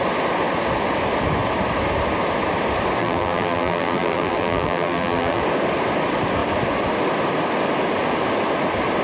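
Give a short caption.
Mountain river rushing over rocks in white-water rapids: a steady, loud wash of water noise.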